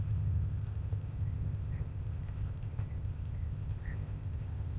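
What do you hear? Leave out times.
Off-road vehicle's engine running under way with a steady low drone.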